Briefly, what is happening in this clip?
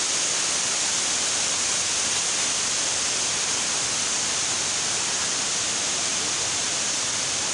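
Waterfall and river rushing: a steady, even roar of falling and running water.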